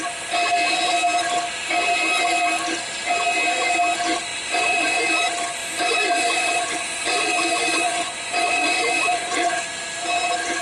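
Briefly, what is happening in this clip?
CNC 6040 router spindle whining steadily while its cutter machines an aluminium plate in repeated short bursts of cutting.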